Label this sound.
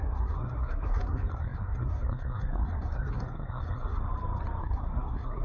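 siren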